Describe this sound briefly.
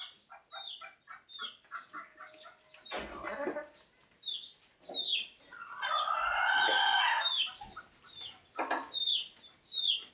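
Chickens calling.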